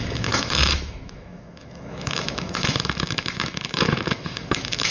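Crackling and sputtering from a gas torch flame on brass brazing rod melting into a stainless steel joint: a burst of crackles in the first second, a short lull, then dense crackling from about two seconds in.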